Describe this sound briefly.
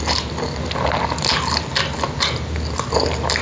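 Close-miked eating sounds: chewing mouthfuls of rice and spicy meatballs, with many short wet mouth clicks and smacks. Fingers mixing rice into the sauce in a steel tray add some light scraping and tapping.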